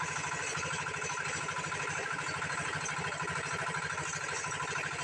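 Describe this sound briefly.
Engine-driven abaca fibre stripping machine running steadily, with a fast, even pulse.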